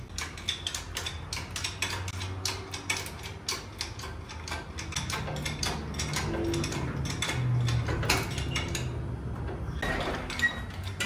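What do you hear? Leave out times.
Metal hand tools and engine parts clinking and clattering at irregular intervals, with a low hum coming and going underneath.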